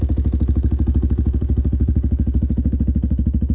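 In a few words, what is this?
motorcycle engine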